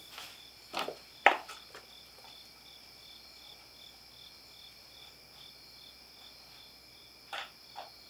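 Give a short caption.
Crickets chirping outdoors at night.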